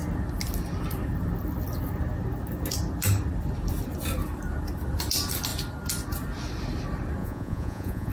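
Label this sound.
handling noise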